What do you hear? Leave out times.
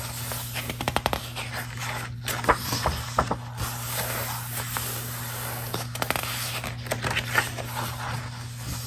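Paper pages of a book being handled, rubbed and scraped: continuous crisp rustling broken by many sharp crackles and taps.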